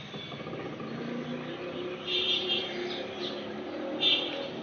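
Steady street traffic, with a motor vehicle engine running. Two short high-pitched calls stand out over it, about two and a half seconds in and again near the end.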